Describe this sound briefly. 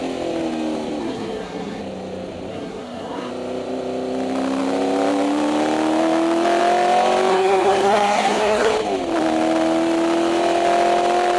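Ford 289 Windsor V8 of a 1964 Mustang race car, heard from inside the cabin, running hard on track.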